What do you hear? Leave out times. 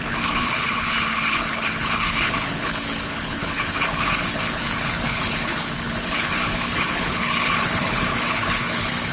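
Trail motorcycle engine running steadily under way, with wind noise on the helmet-mounted microphone.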